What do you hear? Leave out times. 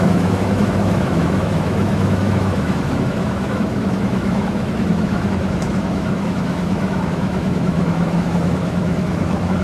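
Motorboat engine running at low speed near a boat ramp, a steady hum whose pitch steps up and down a few times.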